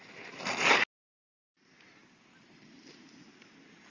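Snowboard sliding and scraping over packed snow, growing louder as the rider passes close, then cut off suddenly about a second in. After a short gap of silence, a fainter steady rushing noise continues.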